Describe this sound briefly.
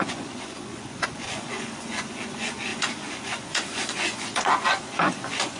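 Scattered small clicks and taps as a screwdriver is turned to twist a clothesline cord tight around a wooden headboard, building up tension in the cord to clamp the glued joints.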